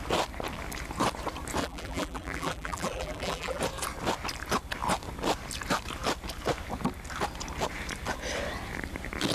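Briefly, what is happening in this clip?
Close-miked eating.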